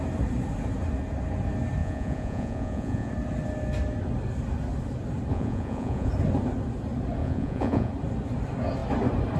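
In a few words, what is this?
train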